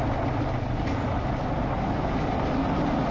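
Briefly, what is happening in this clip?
Motorcycle being ridden along a road: a steady rush of engine and road noise that does not let up.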